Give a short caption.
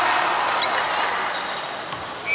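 A volleyball being bounced on a wooden gym floor before a serve, over the chatter of players and onlookers in a large hall.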